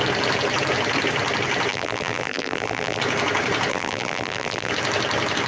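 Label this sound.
belt sander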